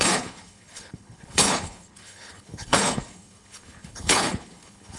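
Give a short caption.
Hammer blows on a drift driving a hole through a glowing-hot steel striking-anvil plate.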